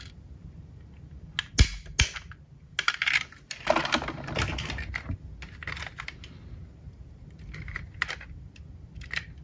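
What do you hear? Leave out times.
Die-cast metal toy cars and their packaging being handled.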